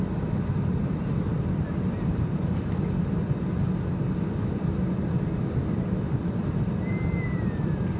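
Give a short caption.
Steady low rumble of an Air India Boeing airliner's cabin noise, engines and airflow, while descending on approach.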